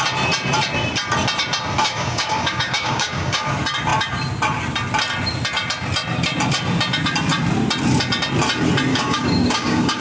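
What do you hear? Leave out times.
Metal spatulas clattering and scraping rapidly on a large flat steel tawa griddle as meat is stir-fried, with sizzling and steam hissing under the quick strikes.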